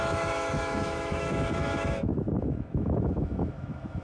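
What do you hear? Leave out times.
Diesel locomotive air horn on a BNSF coal train sounding a long blast, a short blast and another long blast, the grade-crossing warning, over the low rumble of the locomotives.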